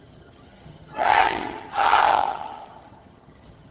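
Two loud group shouts, a little under a second apart, over quiet background noise.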